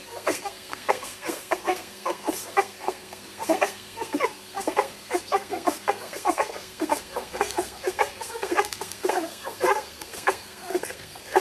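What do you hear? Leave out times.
A litter of two-week-old miniature labradoodle puppies nursing.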